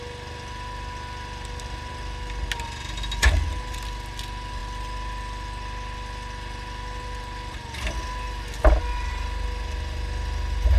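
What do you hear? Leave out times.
Homemade hydraulic log splitter with a Honda GX690 V-twin engine running steadily, with a steady whine over its low rumble. Several sharp cracks and thumps of logs splitting and pieces falling come through.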